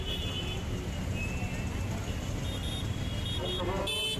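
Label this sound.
street traffic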